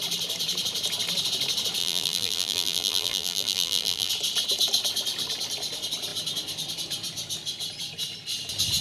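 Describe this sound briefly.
16mm-scale live-steam model train running on a garden railway: a steady hiss with a fast, even ticking.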